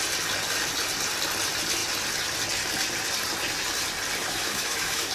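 Bathtub faucet running, water pouring into a filling tub in a steady rush.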